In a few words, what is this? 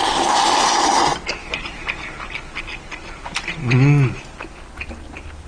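slurping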